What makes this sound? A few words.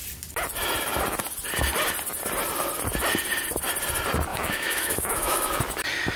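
footsteps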